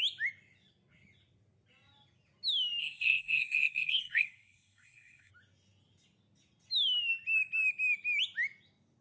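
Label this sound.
magpie-robin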